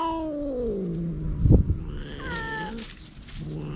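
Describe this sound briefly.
Stray cats caterwauling at each other in a fight standoff: long drawn-out yowls that rise and fall in pitch.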